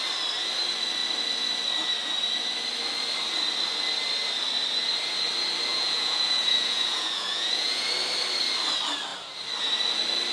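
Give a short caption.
Coaxial electric RC helicopter's motors and rotors whining in flight, the pitch wavering up and down with throttle.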